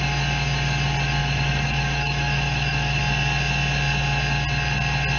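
Rodime RO252 10 MB hard disk drive spinning at 3600 RPM with a steady hum and whine, while its stepper-motor band actuator steps the heads back and forth through a seek test pattern, giving a fine rapid ticking.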